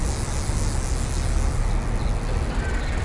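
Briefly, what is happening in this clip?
Steady low rumble of city noise.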